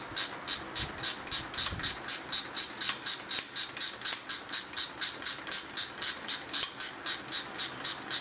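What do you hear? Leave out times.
Ratcheting wrench clicking in a steady rhythm as a shock absorber's lower mounting bolt is loosened.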